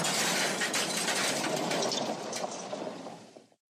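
Wooden toy trains clattering in a crash: a dense rattle of small knocks and clinks that fades away and stops just before the end.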